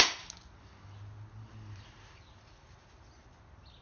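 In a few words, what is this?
flintknapping strike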